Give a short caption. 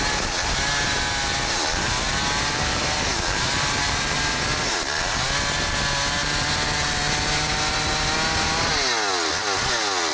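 Stihl MS 382 two-stroke chainsaw running and cutting wood. Its engine note rises and falls as the throttle is opened and eased.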